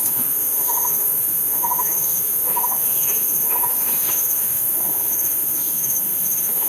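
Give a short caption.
Forest ambience.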